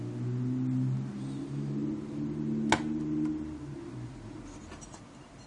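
Hands handling circuit boards and TFT touch-screen panels on a desk, with one sharp click about three seconds in. Under it a low hum changes pitch in steps and dies away after about four seconds.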